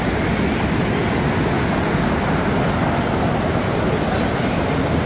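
Steady rush of a rocky mountain stream, water running over boulders.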